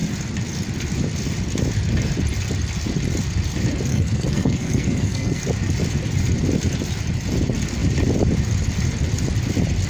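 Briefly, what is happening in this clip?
Irregular low rumble of wind buffeting a phone microphone while travelling along an asphalt road.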